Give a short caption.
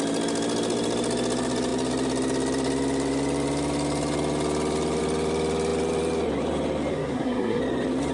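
Yamaha XJ900's air-cooled inline-four engine pulling on the road.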